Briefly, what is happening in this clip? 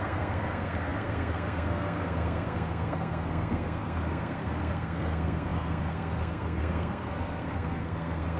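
Keihan 2600 series 0-subseries electric train running.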